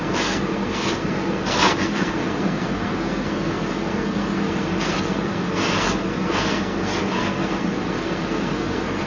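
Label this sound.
palette knife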